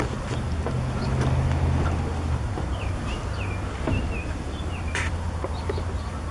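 A cat's low, steady growl that fades out about five and a half seconds in, from a cat resenting another cat close beside it. A few quick bird chirps come in the middle, along with light clicks and one sharp click late on.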